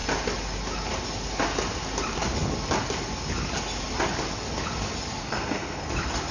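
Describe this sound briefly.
Rolam 1200 PC folder gluer running: a steady mechanical clatter of belts and rollers carrying corrugated carton blanks.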